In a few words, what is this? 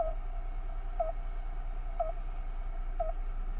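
tracking receiver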